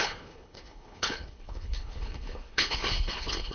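Metal tongs clinking and scraping inside a metal charcoal chimney starter as hot charcoal briquettes are picked out. There is a single clink about a third of half a second in and another a second later, then a quick run of clinks and scrapes from about two and a half seconds in.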